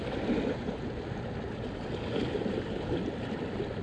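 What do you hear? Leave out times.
Steady rush of flowing water with a low hum beneath it.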